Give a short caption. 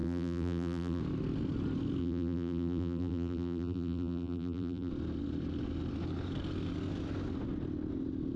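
Honda CB150F motorcycle's single-cylinder engine running on the move.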